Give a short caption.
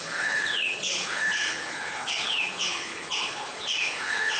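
Birds chirping.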